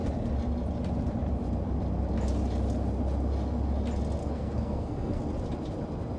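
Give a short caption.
A coach's engine and tyre noise heard from the driver's seat while driving steadily along a rough lane, with scattered light rattles and knocks from the cab.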